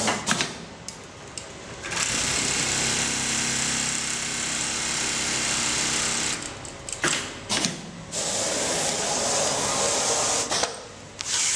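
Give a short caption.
Automatic template sewing machine stitching a jacket's back-and-side seam, running in long steady stretches broken by short bursts of hiss and sharp clicks.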